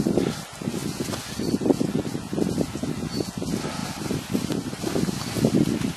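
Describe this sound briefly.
Irregular rustling and scuffing of a dead black bear being lifted by a leg, shifted and handled on dry forest ground, with footsteps.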